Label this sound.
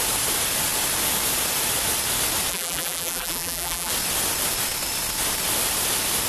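gas turbine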